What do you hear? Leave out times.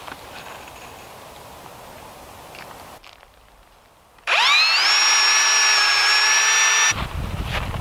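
Cordless drill boring a hole through a wooden trellis post.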